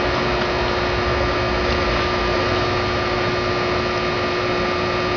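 A steady electrical hum over a faint hiss: room tone.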